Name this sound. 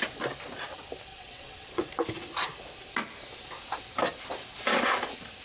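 knocking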